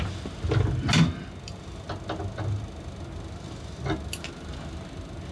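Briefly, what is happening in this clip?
Scattered metallic clicks and knocks of pliers working on the table saw's fence lock lever.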